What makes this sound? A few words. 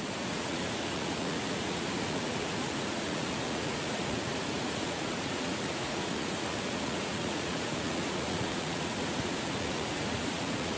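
water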